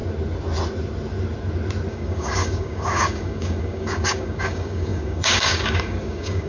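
Felt-tip pen scratching on paper in a series of short strokes as small circles and then the figure 4 are drawn, the strongest stroke about five seconds in.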